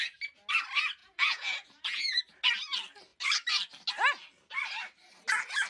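Small Pomeranian yapping rapidly and without pause, about two or three high-pitched yaps a second, some of them rising and falling in pitch.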